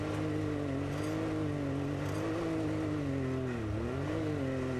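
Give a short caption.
Can-Am Maverick X3's turbocharged three-cylinder engine pulling at a steady speed with small dips in throttle.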